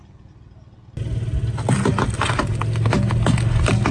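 After about a second of near quiet, a car engine hums steadily at idle while a tyre rolls over small eggplants, which crack and snap under it in a string of sharp crunches.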